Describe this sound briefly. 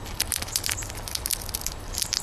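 Chipmunk chewing sunflower seed kernels from a hand, close up: quick clusters of small crisp crunching clicks with short pauses between them, over a low steady rumble.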